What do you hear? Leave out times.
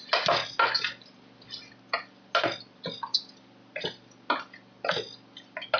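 Kitchen clatter: utensils knocking and clinking against a cooking pot and bowls as a series of scattered sharp clicks.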